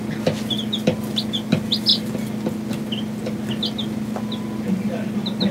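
Baby chicks peeping, short high chirps scattered through, a few in quick pairs, with occasional light taps over a steady low hum.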